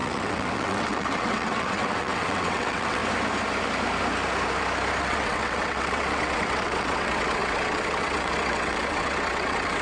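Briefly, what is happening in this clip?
Diesel pickup engine idling steadily.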